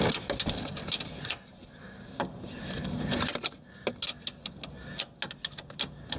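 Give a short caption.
Hand wrench clicking and clinking against metal as it is fitted and worked on a threaded part at the top of a scooter's front fork.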